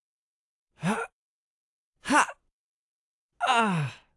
Sound effects > Human sounds and actions
Soft Male Vocal, Short Pained/Exhertion Groans - Vocal Efforts
recording of my own voice via a Neat King Bee v1 going into an Audient Evo 4 about 10 different variations of short grunts, sighs, etc, i tried to include a 'finisher' type KO sound at the end! credit and letting me know about project uses is awesome, but not necessary!
human, voice, efforts, vocal, male